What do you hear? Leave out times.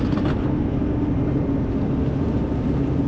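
Takeuchi TB2150 excavator's diesel engine running steadily under load, with scattered knocks and clanks.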